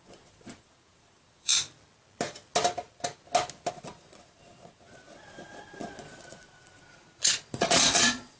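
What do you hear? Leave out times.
Clicks, taps and metallic clatter from handling a PC power supply's steel case and tools on a workbench.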